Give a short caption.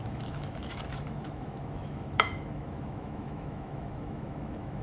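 Wire whisk beating cream cheese in a glass mixing bowl: a run of light clicks as the wires strike the glass.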